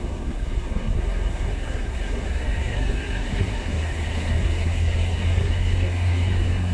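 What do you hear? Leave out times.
Steady engine and road noise of a moving car, heard from inside its cabin, with a continuous low hum.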